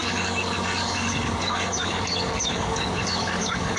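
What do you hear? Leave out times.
Mallard ducks quacking.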